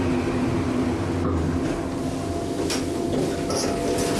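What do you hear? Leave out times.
Schindler traction elevator settling at the floor.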